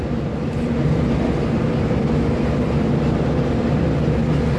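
Steady mechanical drone with a faint low hum and no distinct clinks or knocks.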